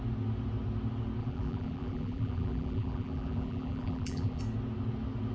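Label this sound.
room hum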